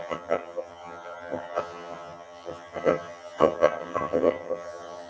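Metal clinks and knocks as a transmission differential with its ring gear is handled and seated in the transmission case. A few scattered strikes come first, then a quick run of them from about three seconds in, some ringing briefly.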